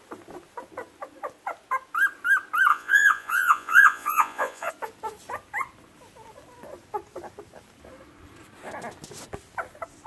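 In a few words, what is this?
puppy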